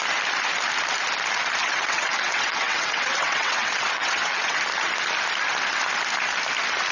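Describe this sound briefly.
Sustained applause from many people clapping, dense and steady.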